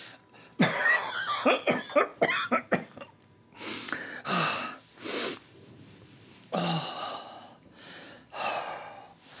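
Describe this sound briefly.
An elderly man coughing in repeated fits.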